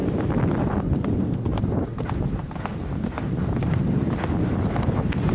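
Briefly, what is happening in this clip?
Hoofbeats of a horse galloping across grass on a cross-country course, heard from the rider's helmet, in a quick steady rhythm over a rumble of wind on the microphone.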